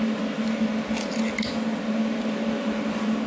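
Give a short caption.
Stick welding with a 6011 rod at about 70 amps on a Vulcan OmniPro 220: a steady hum.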